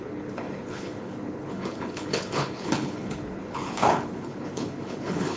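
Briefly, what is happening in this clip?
Packing tape on a cardboard box being slit with a cutter, with scattered scrapes and rustles.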